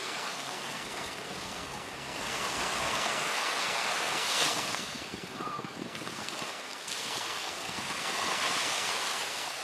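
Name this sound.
sea waves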